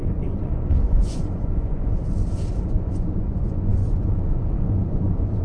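Road noise inside a moving car: a steady low rumble of engine and tyres on asphalt, with two short hissing swishes about a second in and again around two and a half seconds in.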